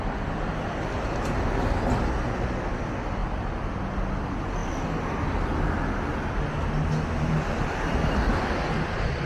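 City street traffic: cars and SUVs driving past close by, a steady rush of engines and tyres that swells as each one goes by.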